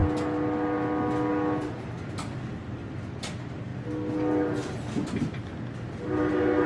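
Passenger train's horn blowing three times, a long blast, a short one and another long one, each a steady two-note chord, over the steady running noise of the train. A couple of sharp clicks come between the blasts.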